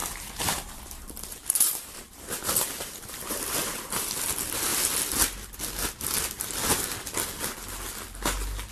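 Thin clear plastic film crinkling and crackling as it is pulled and unwrapped from a bag by hand.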